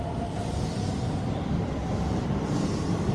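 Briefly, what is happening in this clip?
Hokuso Line 9800-series electric train pulling away from the platform. Its motor whine rises in pitch as it gathers speed, over a steady rumble of wheels on rail.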